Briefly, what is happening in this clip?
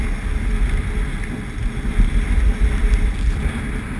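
Wind rushing and buffeting on the microphone of a camera carried by a skier moving downhill, with the hiss of skis sliding over packed snow.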